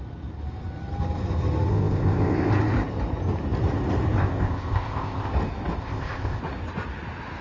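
Hiroden Green Mover LEX low-floor articulated tram passing close by. Its running noise builds to a peak about one and a half to four and a half seconds in, then eases as it moves away, with a faint rising whine near the start and a few clicks.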